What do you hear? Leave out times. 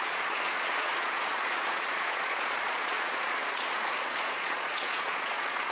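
Assembly audience applauding.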